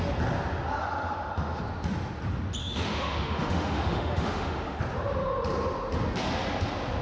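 Indoor volleyball rally in a large gym: a volleyball struck sharply several times, with players' voices calling out between the hits.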